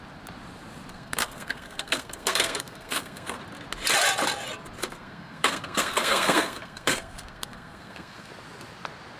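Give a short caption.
Metal camp gear clinking and clattering on a steel-topped camp table as a windscreen and a small brass burner are handled and set in place: scattered sharp clicks and knocks, with a few longer rattling bursts.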